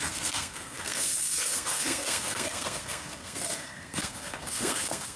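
Rolled diamond painting canvas being unrolled and handled, its sheet and cover paper rustling and rubbing with scattered crinkles.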